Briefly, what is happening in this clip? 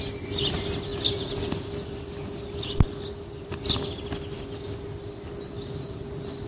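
Birds calling and chirping repeatedly in short high notes over a steady low hum. Two sharp clicks cut in.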